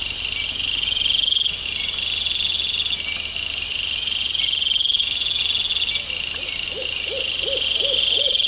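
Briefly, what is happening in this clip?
Night-time woodland sounds.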